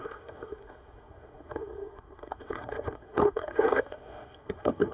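Scattered plastic clicks and rustles from a blue plastic meat cuber being worked to cut luncheon meat into 8mm cubes, as the plunger is pressed down and the grid plate lifted off. One sharp plastic knock about three and a half seconds in is the loudest sound.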